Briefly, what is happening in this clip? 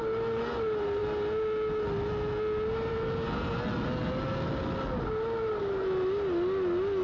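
Non-wing micro sprint car engine running hard at high revs, one loud note that rises and dips slightly with the throttle.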